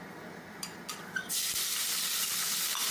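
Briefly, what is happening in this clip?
Chopped onion frying in hot oil in a stainless steel pot.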